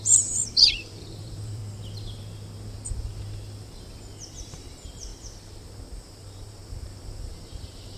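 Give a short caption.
Small birds chirping and calling, faint, with a few louder bursts of calls.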